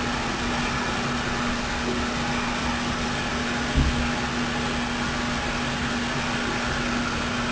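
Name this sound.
faucet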